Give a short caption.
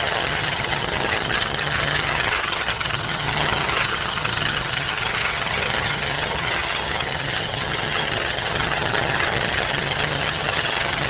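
Tractor engine running steadily as it carries and powers a Seppi M. hydraulic under-vine cultivator working the soil between the vines.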